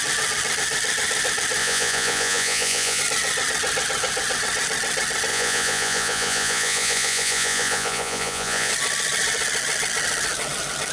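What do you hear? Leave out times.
Brass Hero's steam engine (aeolipile) spinning on steam from its pipe-end jets: a steady hiss of escaping steam over a fast, even whirr.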